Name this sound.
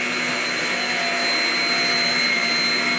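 vacuum cleaner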